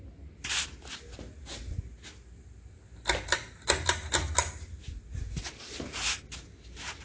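Clicks and rattles of a Hunter Silent Breeze ceiling fan's pull-chain switch being worked by hand, with a quick run of about six sharp clicks in the middle. Under them is the fan's faint low running hum.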